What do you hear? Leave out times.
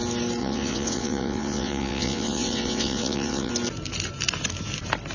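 Plastic-gloved hands scrubbing a thick shampoo lather through wet hair: fast, even rubbing and squishing of foam.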